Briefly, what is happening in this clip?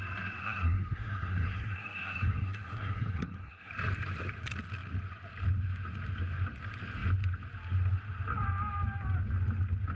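Racing eight moving fast through the water: water rushing and splashing along the hull at the bow.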